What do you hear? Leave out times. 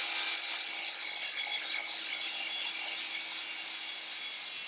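A few clicks and knocks as the T-track is set in place.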